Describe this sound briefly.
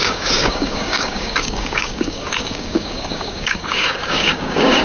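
Close-up wet chewing and lip smacking of a man eating rice and beef curry by hand, with many short sharp mouth clicks.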